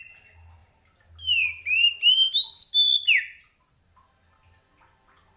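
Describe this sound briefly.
Male Oriental magpie-robin singing.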